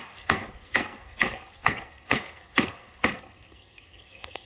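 Hand-forged fixed-blade survival knife chopping into the dry, weathered wood of an old cable spool: eight hard strikes at about two a second, stopping about three seconds in.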